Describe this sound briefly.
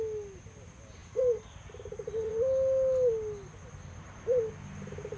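A domestic ringneck dove (puter pelung) cooing repeatedly.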